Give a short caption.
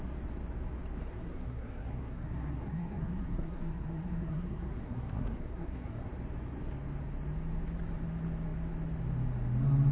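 Car driving on a highway, heard from inside the cabin: a steady low rumble of engine and road noise.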